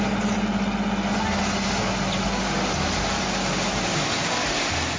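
Dump truck's diesel engine running while the hydraulic hoist tips the raised bed, with a steady hum and the rushing of the soil load sliding out over the tailgate. The hum fades about four seconds in, and everything cuts off suddenly near the end.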